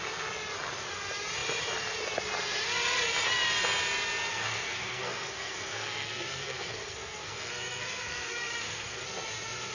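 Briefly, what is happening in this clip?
Tarot 280 FPV racing quadcopter's four electric motors and propellers whining in flight, the pitch rising and falling with throttle and the sound swelling and fading as the drone passes near and away.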